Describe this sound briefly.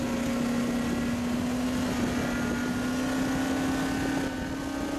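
Kawasaki ZX-9R inline-four engine running hard at high revs under an onboard microphone, with heavy wind rush.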